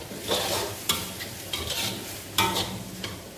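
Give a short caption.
Metal spatula scraping and clattering against a wok as noodles, greens and bean sprouts are stir-fried, with sizzling underneath.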